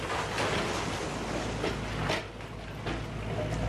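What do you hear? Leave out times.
Diesel engine of a SANY mini excavator running steadily, while timber beams and rubble knock and clatter during demolition, with many short sharp knocks.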